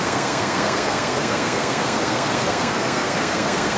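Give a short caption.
Fast mountain stream rushing over boulders: a steady, unbroken noise of white water.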